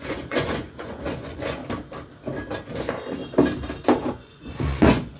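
Irregular clatter and knocks of kitchen dishes and utensils being handled, with the loudest knock about four and a half seconds in, then stopping.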